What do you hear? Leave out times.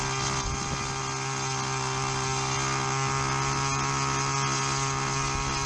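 New model airplane engine running in on a test stand: it runs steadily.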